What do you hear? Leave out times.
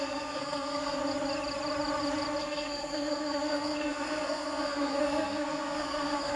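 Honeybees buzzing.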